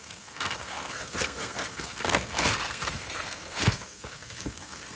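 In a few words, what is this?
aluminium foil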